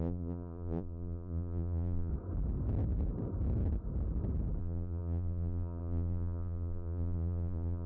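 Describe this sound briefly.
Military trucks driving over desert sand.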